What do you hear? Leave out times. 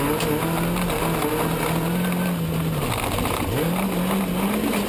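Dirt-track racing car's engine heard from inside the car at full race pace, its pitch climbing and falling again and again as it revs out and drops back through gear changes and corners, with a few short knocks over it.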